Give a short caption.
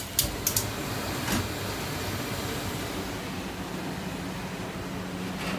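Large commercial LPG gas burner running with a steady hiss and hum under a big aluminium cooking pot.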